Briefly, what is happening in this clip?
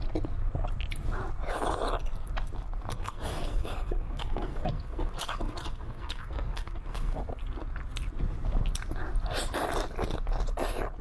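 Close-miked eating of braised beef on the bone: biting, chewing and gnawing meat off the bones, with many small clicks and crunches and a few louder bites.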